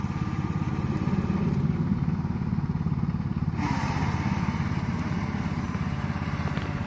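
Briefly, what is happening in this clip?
Toro riding lawn tractor's engine running steadily under load while it tows a logging arch with a log dragging behind.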